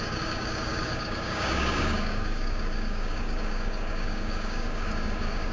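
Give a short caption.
Farm machinery running, heard from inside the cab.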